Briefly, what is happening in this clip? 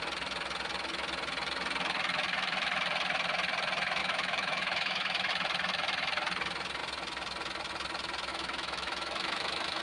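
Hyundai Coaster minibus's diesel engine being started: a few clicks, a short crank.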